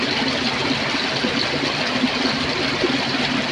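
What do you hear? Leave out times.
Steady rushing noise of running water.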